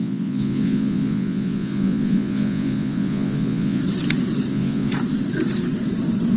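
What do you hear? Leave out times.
Steady low room noise of a large parliament chamber, a dull hum with no clear voices.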